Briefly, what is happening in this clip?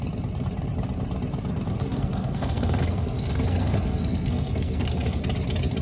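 Several motorcycle engines idling together, loud and steady.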